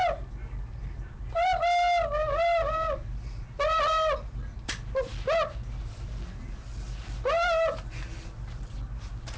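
A run of about nine loud, high-pitched squeaks, each rising and falling in pitch, some long and some short, in irregular clusters, with a single sharp click about halfway through, over a steady low hum.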